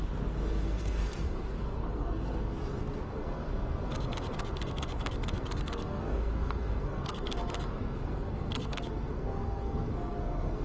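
Mirrorless camera shutter firing in rapid bursts of clicks: a burst of about two seconds some three and a half seconds in, then two shorter bursts. Underneath is a steady hum of city street traffic.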